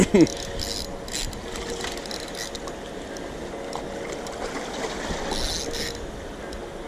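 Spinning reel cranked on a steady retrieve, over the constant rush of water from a dam spillway. A man's voice calls out briefly at the very start.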